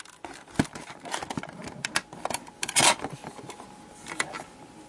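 Hard plastic clicking, tapping and rattling as the stiff passenger-bay hatch of a plastic toy spaceship is worked open by hand, with a louder clatter about three seconds in.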